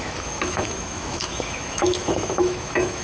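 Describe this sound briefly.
Wooden spatula knocking and scraping against a nonstick frying pan while stirring garlic, shallots and red capsicum frying in oil, in irregular taps, some with a short ring from the pan.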